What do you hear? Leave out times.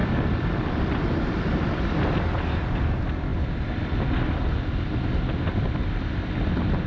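Motorbike riding at speed on an open highway: engine running steadily under heavy wind noise buffeting the microphone.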